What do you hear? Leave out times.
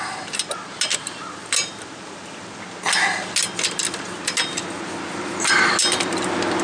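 Sharp metallic clicks and clacks as a torque wrench and socket go onto and tighten the lug nuts of a steel car wheel one after another.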